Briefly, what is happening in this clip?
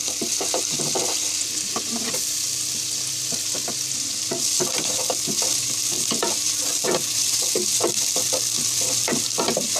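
Sliced onions sizzling in hot oil in a square nonstick pan, stirred with a spatula that scrapes and taps against the pan bottom again and again.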